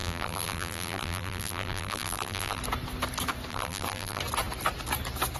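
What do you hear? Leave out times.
A small dog's boots tapping on asphalt as it trots.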